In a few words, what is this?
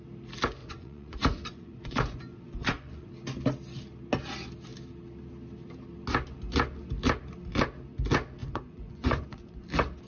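kitchen knife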